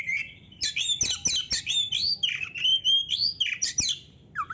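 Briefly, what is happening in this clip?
Kacer (magpie-robin) singing in bouts of varied loud whistles, quick trills and harsh chattering notes.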